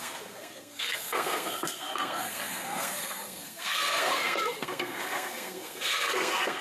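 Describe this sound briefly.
Sliced onions frying and sizzling in a large aluminium pot while a long metal ladle stirs and scrapes through them, with people talking.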